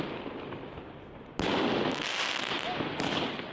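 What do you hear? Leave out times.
A consumer firework battery of 40–50 mm shells (Magnum Pyro Collection) firing its shells one after another.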